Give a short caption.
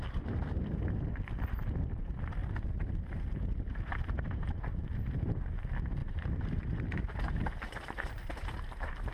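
Mountain bike descending a loose, rocky trail: heavy wind buffeting on the microphone over tyres crunching across gravel and stones, with the bike clattering and rattling over the rocks.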